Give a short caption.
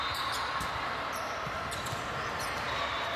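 Volleyball rally on a hardwood gym floor: scattered sharp hits of the ball and squeaks of players' shoes over a constant hubbub of voices, echoing in the large hall.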